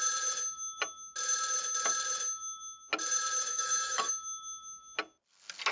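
Telephone bell ringing in three bursts of a bit over a second each, with short gaps between them. A click near the end as the receiver is picked up.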